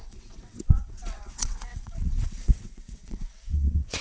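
A voice speaking faintly over a video call, with a few low bumps and thuds on the microphone.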